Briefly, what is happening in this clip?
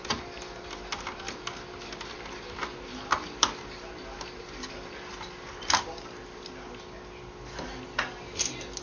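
Small irregular clicks and taps of a precision screwdriver and fingers on a laptop's plastic chassis and internal parts as screws are taken out.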